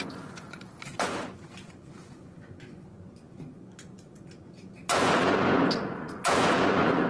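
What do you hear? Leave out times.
Springfield Armory Hellcat 9mm micro pistol firing about a dozen shots, unevenly spaced, each with a long echo off the walls of an indoor range.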